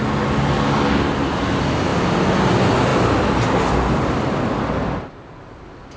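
Road traffic: passing motor vehicles' engines and tyre noise. It cuts off suddenly about five seconds in to a faint, steady room hiss.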